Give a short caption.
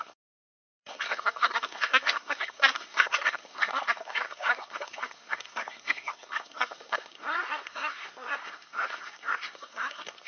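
A flock of mallard ducks quacking in a rapid, overlapping chatter.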